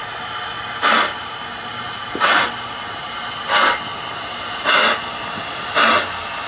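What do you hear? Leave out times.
Sound decoder in a Hornby OO-scale LMS Class 5 (Black Five) model locomotive, playing steam-locomotive sounds through a bass-enhanced speaker. A burst of steam hiss gives way to slow, evenly spaced exhaust chuffs that quicken slightly.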